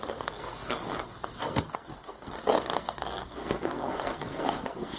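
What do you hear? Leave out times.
Jiu-jitsu grappling on foam mats: gi cloth rustling, with irregular thumps and scuffs of bodies and limbs shifting on the mats throughout.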